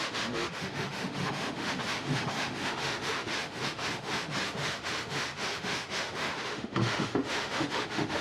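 Metal riddle tray of casters and damp sawdust shaken rapidly back and forth by hand, the pupae and sawdust rasping across the mesh in even strokes about four or five a second, with a brief break about six and a half seconds in. It is the sieving stage that shakes the sawdust through and leaves the casters behind.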